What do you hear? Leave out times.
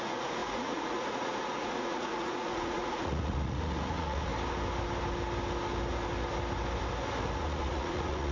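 Harley-Davidson Road Glide Special's Milwaukee-Eight V-twin, fitted with a Screaming Eagle torque cam and stage 2 tune, running on a chassis dyno.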